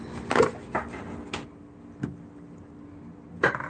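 Plastic blender jar being handled and lifted off its base: a sharp click about half a second in, then a few lighter knocks and clicks, over a faint steady hum.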